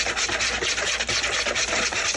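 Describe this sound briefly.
Wire whisk beating a French toast egg mixture in a mixing bowl, its wires scraping the bowl in quick, rhythmic strokes.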